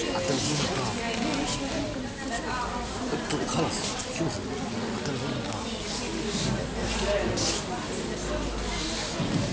Salah e-Din St, Jerusalem - Post offive at Salah A Din st. Jerusalem
Post offive at Salah A Din st. Jerusalem.
Murmur, Arabic.